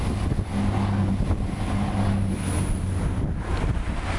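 An Irish Rail InterCity diesel multiple unit passing close beneath and moving away. Its engines give a steady low drone over the train's running noise.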